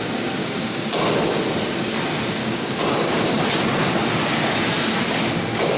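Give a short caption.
Steady factory-floor machinery noise.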